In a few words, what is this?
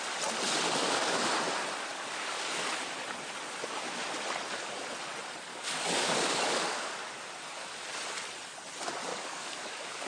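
waves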